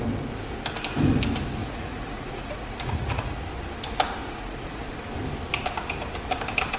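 Computer keyboard typing in several short runs of keystrokes with pauses between them, as a terminal command and then a password are entered.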